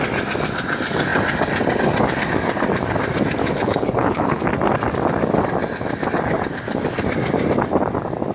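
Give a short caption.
Passenger train running at speed, heard from a coach window: a loud rumble and rail noise with rapid clicking of wheels over the track. The WDM3D ALCO diesel locomotive's engine chugs ahead.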